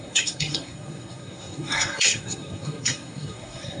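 A few faint, irregular clicks and taps of a small screw and fingers against a TV stand's leg bracket as the screw is worked into its hole, the loudest a little after two seconds in.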